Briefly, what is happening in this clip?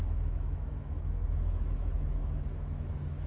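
Diesel train engine running steadily: a low, even rumble.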